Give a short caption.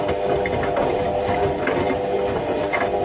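Hotpoint Ultima Extra WMA64 washing machine's newly fitted motor turning the drum during a wash, a steady whine with occasional knocks.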